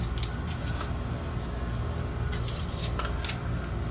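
Hands handling a small pack of AA battery cells, giving a few short, faint scratchy rustles over a low steady hum.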